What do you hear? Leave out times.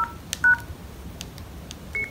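Sagem myC2-3 mobile phone keypad tones. First comes a quick run of short two-note dialling beeps, one for each key pressed.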